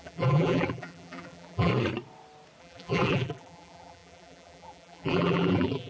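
Male lion roaring: four short, low roars spaced a second or more apart, the last one longer.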